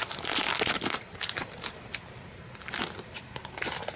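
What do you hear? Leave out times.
Foil wrapper of an Epoch J.League trading card pack being torn open and crinkled.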